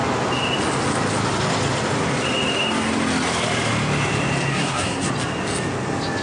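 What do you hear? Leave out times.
Steady roadside traffic noise with scattered light clicks and a few short high squeaks.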